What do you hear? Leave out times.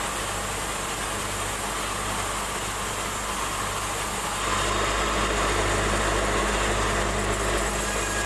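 Sawmill band saw running steadily and cutting through a log on a moving carriage.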